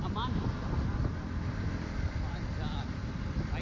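Motorcycle running along a road at speed, its engine rumble mixed with steady wind rushing over the microphone.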